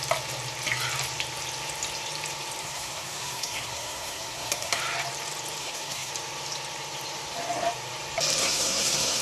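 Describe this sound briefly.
Chicken pieces sizzling as they fry in hot oil in a clay handi pot, with a spatula stirring and scraping now and then.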